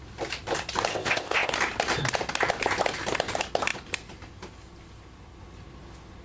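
A small audience applauding: a handful of people clapping, the claps thinning out and stopping about four and a half seconds in.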